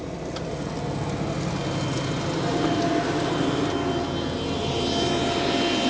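Farm tractor engine running beside a hitched Novag direct-seed drill, a steady hum with a thin whine over it that sets in about two and a half seconds in, growing louder, heard from inside a car.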